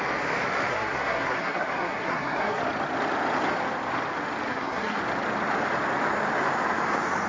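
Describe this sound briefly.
Steady rush of road traffic and moving air heard from a cyclist's helmet-mounted camera, with car and van engines in slow traffic.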